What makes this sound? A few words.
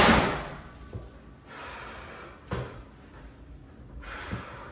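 weightlifter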